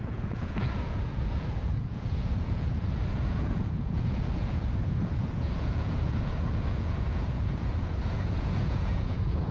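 Wind buffeting the microphone of a camera mounted on the outside of a moving car, over the steady rumble of the car and its tyres on the road.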